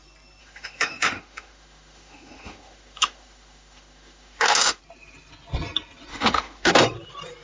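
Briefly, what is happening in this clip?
Small metal tools clicking and tapping on a laptop motherboard while a shorted ceramic capacitor is removed from its 12-volt power rail.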